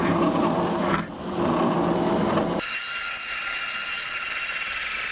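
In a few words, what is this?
immersion blender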